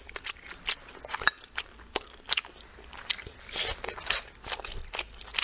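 A person biting and chewing soft, sticky glutinous rice cake dipped in sauce, close to the microphone: a quick, uneven run of wet mouth clicks and smacks.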